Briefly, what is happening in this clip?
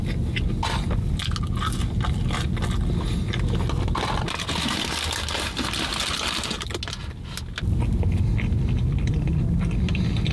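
Close-up chewing and biting of fried fast food, wet mouth noises and small crunches.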